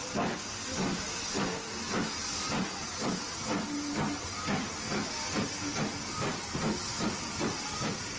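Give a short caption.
Steam locomotive pulling away with a train, its exhaust beats coming quicker and merging into steady running noise as it gathers speed, heard from a carriage window.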